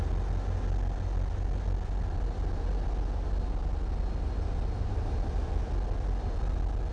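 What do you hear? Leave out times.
Tugboat's diesel engines running steadily: a loud, unchanging low rumble mixed with rattling vibration noise from a camera mounted where the engines shake it.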